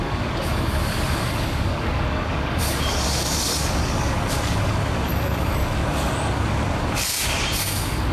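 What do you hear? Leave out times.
City buses running in a busway.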